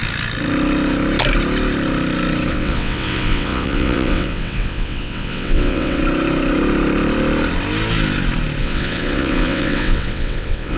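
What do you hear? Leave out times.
Enduro motorcycle engine revving up and down again and again as it is ridden off-road.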